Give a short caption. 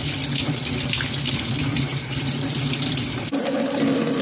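Kitchen tap running onto a squid being rinsed by hand in a stainless steel sink, the water splashing and spattering.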